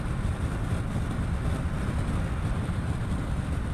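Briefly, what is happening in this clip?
Steady road noise inside a moving car at highway speed: a low rumble of tyres and engine with a hiss of passing air.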